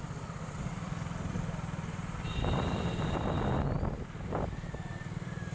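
A motorised two-wheeler being ridden along a road: a steady low engine and road rumble with rushing wind on the microphone, and a high steady tone lasting a little over a second near the middle.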